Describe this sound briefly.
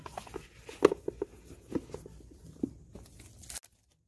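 Hands handling cardboard DVD and Blu-ray box sets and their plastic shrink wrap: scattered rustling, crinkling and tearing sounds with short taps and clicks.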